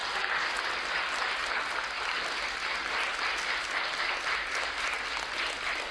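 A large audience of schoolchildren applauding in a steady, sustained round of clapping.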